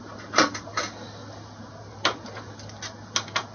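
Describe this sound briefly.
Small steel workpieces handled on a bench vise: scattered light metallic clicks and clinks of steel parts knocking together and being set down.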